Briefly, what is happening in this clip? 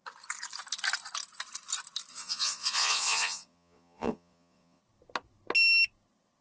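Close-miked scraping, slicing and crunching of a lipstick bullet, worked with a plastic spatula and a knife, coming in separate scratchy bursts with short silences between.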